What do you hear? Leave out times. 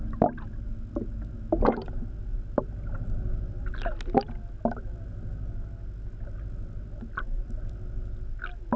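Underwater sound picked up by a camera held below the surface: a steady low rumble and hum.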